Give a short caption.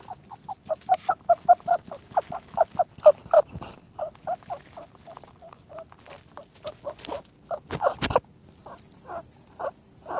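Rabbit noises: irregular short squeaks and clicks.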